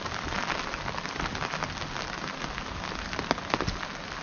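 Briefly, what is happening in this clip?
Rain falling, with many separate drops ticking close by over a steady hiss.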